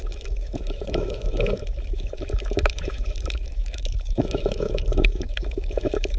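Water bubbling and gurgling, with irregular small pops over a steady low rumble.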